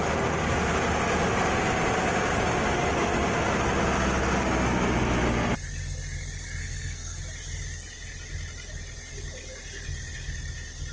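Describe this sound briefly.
Bus engine and road noise heard from inside the cabin while driving.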